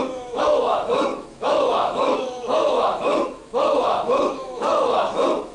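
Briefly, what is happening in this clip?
A group of men chanting zikr in unison.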